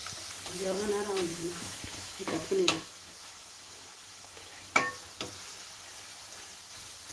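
Sliced onions sizzling steadily in hot oil in a kadai as they are stirred with a wooden spatula. There are sharp knocks on the pan about two and a half seconds in and again about four and a half seconds in.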